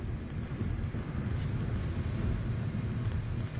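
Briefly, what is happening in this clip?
Cabin noise of a car driving on a highway: a steady low rumble of road and tyre noise.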